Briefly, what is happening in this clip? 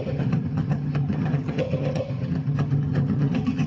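Tahitian drum ensemble playing a fast, driving rhythm: wooden slit drums (to'ere) struck in rapid, even strokes over a steady low drumming.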